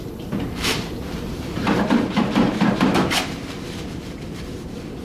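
Paper towels being pulled from a wall dispenser and crumpled in the hands while drying them: one rustle about half a second in, then a quick run of rustling strokes lasting about a second and a half.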